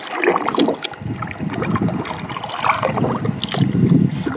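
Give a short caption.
Water splashing and trickling around a kayak in irregular bursts as the paddle dips.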